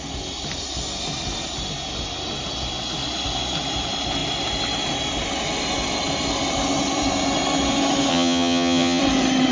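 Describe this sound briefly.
The Freewing Avanti S's 80mm electric ducted fan is running on the ground with a steady whine and rush of air.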